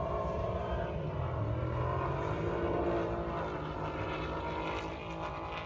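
Two cars racing down a drag strip under hard acceleration, engines at high revs. The engine noise is loudest about three seconds in, then fades as the cars pull away.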